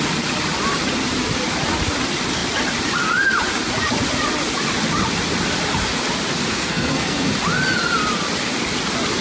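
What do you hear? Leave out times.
Shallow outdoor pool with water sloshing and splashing in a steady rush, under scattered children's voices.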